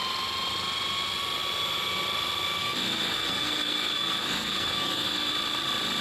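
Food processor motor running on high with a steady whine, pureeing crab meat and egg whites into a stiff mousse.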